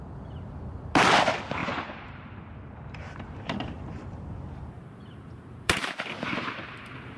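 A 12-gauge shotgun fires a sub-calibre sabot slug on a hot 35-grain Longshot powder charge: one loud, sharp report about half a second in that rings away over the next second. A second sharp bang follows about five and a half seconds in, and the sound cuts off abruptly shortly before the end.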